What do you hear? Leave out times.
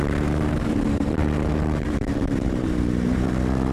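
Motorcycle engine heard from the rider's own bike, its pitch climbing and dropping several times as the throttle is opened and eased off along a winding road.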